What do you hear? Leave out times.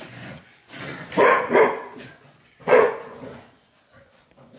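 Dogs at rough play, one of them barking.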